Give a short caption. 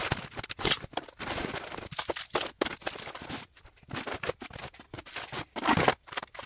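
Fabric storage bins being pushed, slid and adjusted in the cubbies of a cube shelf unit: irregular rustling and scraping of fabric against the shelf, with a few sharp knocks.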